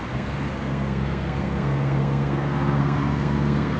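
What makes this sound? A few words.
engine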